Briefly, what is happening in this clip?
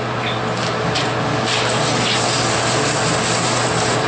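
Hand wet sanding (color sanding) of fresh paint on a truck door with wet sandpaper on a pad: a steady, high rubbing hiss from the strokes, done to knock down orange peel.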